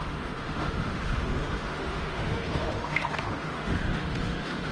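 Wind buffeting the microphone in a low rumble, with a faint steady hum beneath it and a few faint high calls about three seconds in.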